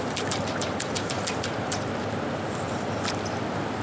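Steady rush of river water pouring over a low dam and rapids. A quick run of sharp clicks comes through the first second and a half, with one more click a little after three seconds.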